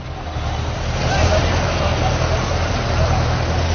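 Swollen river floodwater rushing steadily, a continuous wash of noise over a low rumble.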